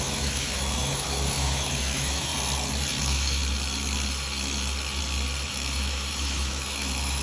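Handheld power tool running steadily, its motor winding down near the end.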